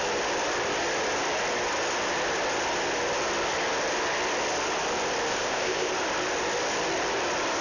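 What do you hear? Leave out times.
Motorcycle engines running without a break inside a steel mesh globe-of-death cage, very loud and steady.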